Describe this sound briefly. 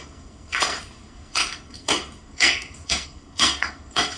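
A hand tool chipping at ice and packed snow on the paving.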